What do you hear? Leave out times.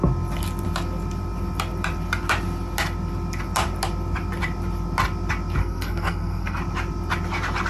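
A spoon stirring a wet oat and instant-coffee mixture in a thin plastic tofu tray.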